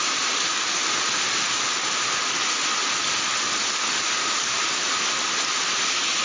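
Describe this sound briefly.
A heavy downpour: a loud, steady hiss of rain falling on flooded ground and leaves.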